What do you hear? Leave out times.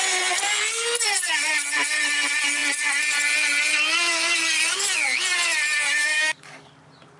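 Dremel rotary tool spinning up to a high whine and grinding the saw-cut edge of a split log, to smooth the saw-blade marks so the two halves fit tightly.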